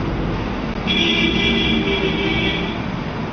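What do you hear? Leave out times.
Steady background noise, traffic-like.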